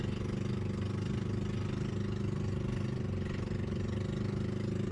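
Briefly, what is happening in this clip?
Engine of a motorised outrigger boat (bangka) running steadily under way, its pitch lifting slightly a couple of times.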